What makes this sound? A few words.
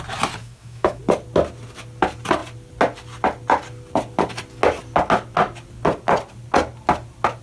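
cardboard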